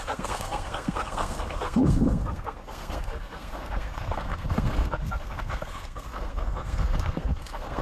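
A dog panting hard close by, over the rustle and crunch of walking through dry grass, with one brief louder sound about one and a half seconds in.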